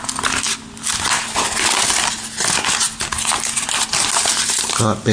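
A paper survival-guide leaflet rustling and crinkling in short, irregular bursts as it is handled. Speech begins near the end.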